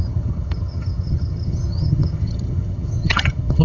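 Outdoor field ambience: a steady low rumble under a high, rapidly repeating insect chirp. Near the end comes a sudden short noisy burst, followed by a brief, loud pitched call.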